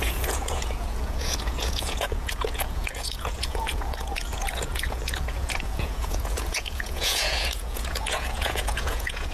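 Close-up eating sounds: biting into and chewing a chili-topped piece of free-range chicken, with many short sharp mouth clicks and smacks, over a steady low hum.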